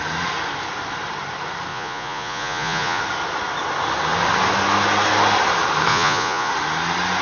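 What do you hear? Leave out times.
Leaf blower running with a rush of air, its small engine revving up and down again and again.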